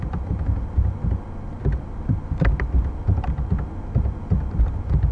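Computer keyboard being typed on: irregular keystrokes, mostly dull thuds with a few sharper clicks, the loudest near the end.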